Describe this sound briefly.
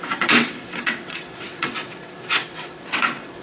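Handling noise as a 3.5-inch hard drive is set into a metal DVR case and its cables are fitted: irregular clicks, scrapes and knocks of metal and plastic.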